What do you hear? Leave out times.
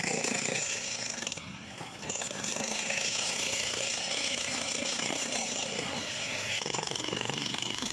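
Jackhammer hammering continuously on stone.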